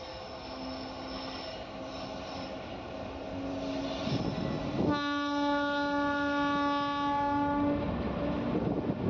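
WAG-9HC electric locomotive running under power, its traction motors giving a steady whine that grows louder as it approaches. About five seconds in, its horn sounds one long blast of about three seconds, then the freight wagons clatter past on the rails.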